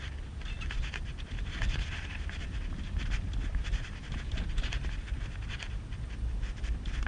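Peugeot car driving, heard from inside the cabin: a steady low engine and road rumble, with frequent short irregular clicks and rattles on top.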